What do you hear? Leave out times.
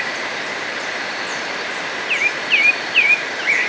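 Pale-breasted thrush (sabiá-branco) singing.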